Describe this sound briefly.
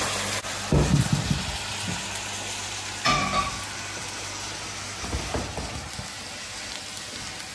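Stir-fried vegetables and crispy seitan sizzling in sauce in a hot pan, a steady hiss that slowly dies down, with a few knocks of a utensil against the pan.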